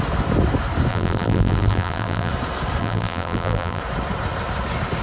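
Caterpillar C7 turbo diesel inline-six of a 2005 Blue Bird school bus idling steadily.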